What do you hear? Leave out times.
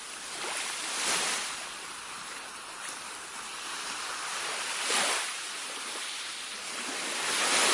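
Sea surf: waves rolling in and washing back.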